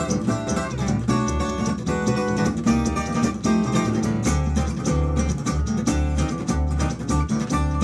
Konzert auf engstem Raum in der "Viertelbar" (nomen est omen): Joscho Stephan und Band. Besetzung: Gitarre, Rhythmusgitarre, Kontrabass. Ist Joscho Stephan der reinkarnierte Django Reinhardt? Das Stück heißt "Stomp". Leider nur das iPhone als Aufnahmegerät dabei gehabt ...